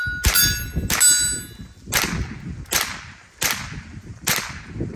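Winchester Wildcat semi-automatic .22LR rifle firing unsuppressed CCI standard velocity rounds: seven sharp shots, a little under one a second. The first two are followed by the ringing of a struck steel target.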